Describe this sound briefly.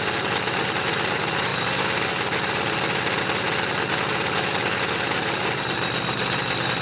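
A supercharged drag-racing engine idling steadily in the pits, with a steady high tone over it.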